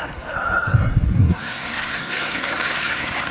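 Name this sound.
rooster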